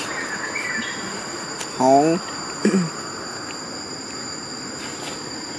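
Steady high-pitched drone of insects, held at two pitches throughout. About two seconds in, a short voice sound falls in pitch, followed by a briefer one just after.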